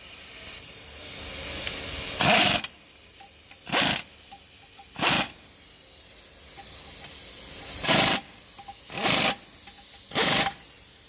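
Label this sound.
impact wrench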